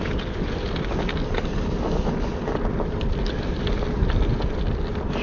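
Wind rushing over the microphone of a camera on a moving bicycle, over the hum of its tyres rolling on asphalt. The sound changes abruptly near the end.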